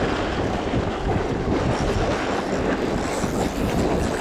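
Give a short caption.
Wind buffeting the microphone over choppy water washing against a steep rock bank.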